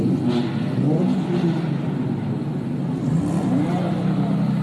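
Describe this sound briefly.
A sports car engine idles steadily with a low, even note.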